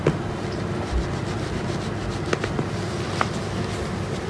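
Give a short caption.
An otter nosing and pushing a large stuffed dog toy: faint rubbing and light taps over a steady low room hum.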